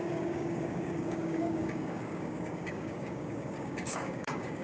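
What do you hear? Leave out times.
Diesel locomotive idling close by, a loud steady engine sound.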